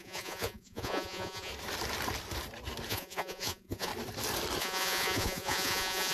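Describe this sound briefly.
Cardboard and plastic packaging rustling and crinkling, with scattered taps and scrapes, as an item is worked out of a small cardboard box.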